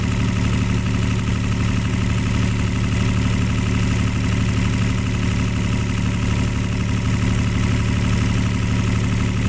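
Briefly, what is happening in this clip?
Miniature model tractor running steadily, driving a toy flour mill through its PTO shaft and belt pulley while wheat is ground.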